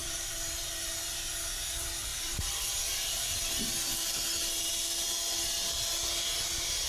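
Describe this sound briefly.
Stick vacuum cleaner running with a steady motor hum and hiss, its floor head rubbing over tatami matting and now and then knocking against things.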